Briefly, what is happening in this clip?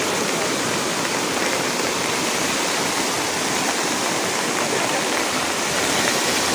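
Steady rushing of a muddy river in flood, mixed with the hiss of falling rain.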